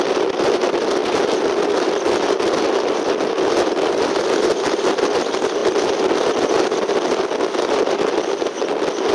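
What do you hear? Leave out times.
Steady road and engine noise from inside a moving car, tyres and engine running at cruising speed.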